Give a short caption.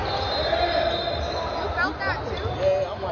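Basketball game in a large gym: the ball bouncing on the hardwood court amid the echoing chatter of players and spectators, with a few short sneaker squeaks.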